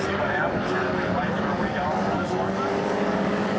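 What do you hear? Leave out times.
Hornet-class dirt-track cars racing on the oval. Their small engines rev up and down continuously as they lap, with several engine pitches overlapping.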